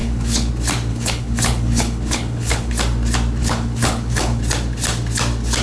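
A tarot deck being shuffled by hand: a steady run of quick, crisp card slaps, about five a second, with a low steady hum underneath.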